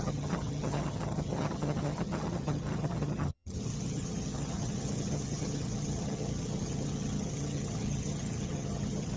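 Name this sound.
boat engine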